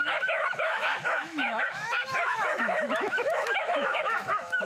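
A pack of many dogs barking and yelping at once, their calls overlapping without a break.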